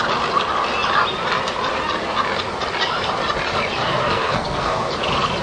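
Mixed waterbird nesting colony of herons, egrets, roseate spoonbills and cormorants calling together: a steady din of many short, overlapping calls.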